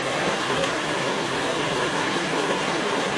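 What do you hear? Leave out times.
Hyundai Sonata 3.3-litre V6 engine idling steadily.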